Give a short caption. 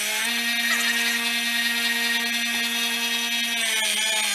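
1x30 belt sander running with a steady hum and a grinding hiss as a 440C stainless steel knife blade, held in a jig, is ground against the belt.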